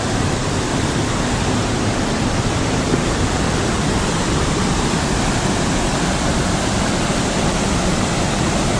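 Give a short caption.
Ōkama Falls, a waterfall of about 20 m, pouring into its plunge pool: a steady, even rush of falling water.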